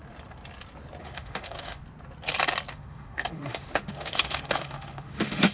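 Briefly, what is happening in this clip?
Keys jangling and a string of short clicks and knocks from handling things at a car.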